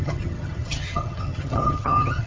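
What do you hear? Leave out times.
A stiff door being worked open by hand: a few faint knocks and rattles, with some short, faint squeaks.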